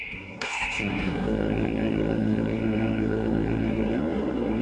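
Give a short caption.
Kawasaki Z900's inline-four engine running through an Austin Racing slip-on muffler held onto the link pipe by hand.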